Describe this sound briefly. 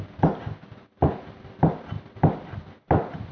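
Cleaver chopping boiled pork ear and face meat on a plastic cutting board, mincing it small for sisig.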